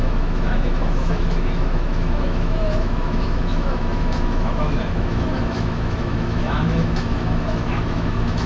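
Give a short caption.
Steady hum and running noise of an electric railcar standing at a station, with faint scattered clicks.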